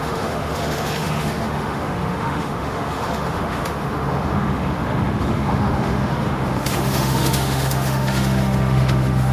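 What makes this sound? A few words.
boat engine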